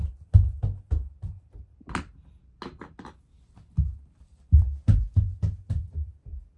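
Bare feet thudding on a hardwood floor: a run of irregular steps, about two to three a second, with a few sharper clacks among them.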